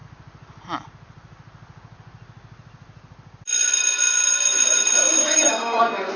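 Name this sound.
school bell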